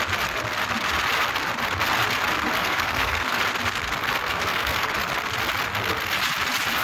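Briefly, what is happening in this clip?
Wind rushing over the microphone of a motorcycle riding at highway speed, about 110 km/h.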